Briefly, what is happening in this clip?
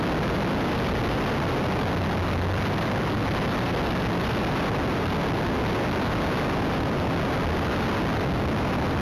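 Multiplex EasyGlider RC motor glider in powered flight, heard from its onboard camera: the electric motor and propeller running steadily under power, a loud unbroken drone mixed with rushing airflow.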